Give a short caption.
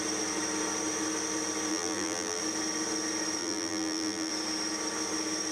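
Small benchtop metal lathe running steadily, its chuck spinning as the cutting tool turns a metal shaft: an even motor-and-gear hum with a high whine.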